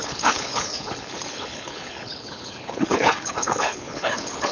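Dog barking in short play barks, once about half a second in and again in a quick cluster about three seconds in: a dog barking to get other dogs to play with it.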